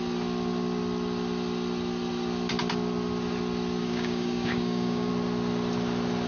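Steady low motor hum with three quick clicks about two and a half seconds in; the hum cuts off shortly before the end.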